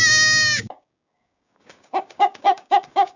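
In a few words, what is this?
goat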